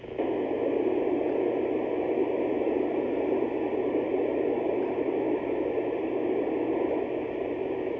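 Steady FM static hiss from the Icom IC-705 transceiver's speaker, which is tuned near 437.79 MHz to the ISS repeater downlink. No voice is getting through. The hiss dips briefly right at the start.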